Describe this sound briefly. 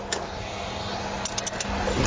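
Metal fastenings on the side of a chip-hauler trailer being undone by hand, clicking sharply several times over a steady vehicle engine hum.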